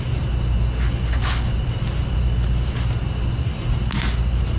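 Steady low hum with a faint high-pitched whine, a brief rustle about one and a half seconds in, and one sharp clink a little after four seconds in as the freshly cast copper ingot is put down on the concrete floor.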